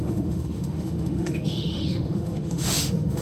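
Walking through a grassy field with a handheld phone: a steady low rustle of footsteps and handling noise, with a faint brief high tone about one and a half seconds in and a short sharp swish about three seconds in.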